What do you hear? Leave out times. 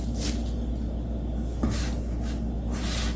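Wide flat brush spreading thinned gesso across a stretched canvas.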